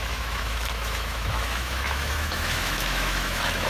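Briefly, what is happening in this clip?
Mahindra Scorpio SUV wading through a river.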